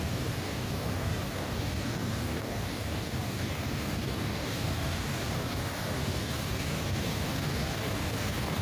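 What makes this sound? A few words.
stream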